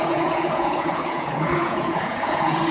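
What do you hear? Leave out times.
Hand-held immersion blender running in a jar of soaked lentils and water: a steady motor hum over churning, sloshing liquid, the motor note dipping briefly a couple of times.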